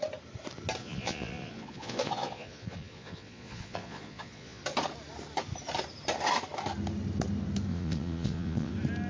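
Livestock bleating a few times, among sharp knocks and clatter, the loudest knock about six and a half seconds in. A steady low hum begins about six and a half seconds in.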